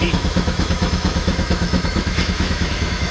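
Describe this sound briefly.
Frick steam traction engine running under load while belted to a dynamometer: rapid, even exhaust beats from the stack over a steady hum.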